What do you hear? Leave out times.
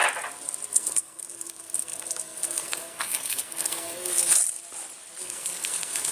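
Durian seedling leaves and dry straw mulch rustling and crackling in irregular small clicks as hands work in the foliage to tie a plastic name tag onto the potted seedling.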